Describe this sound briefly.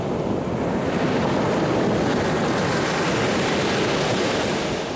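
Sea surf breaking and washing up a sandy beach, a steady rush of water that swells and eases in long surges as waves come in and draw back.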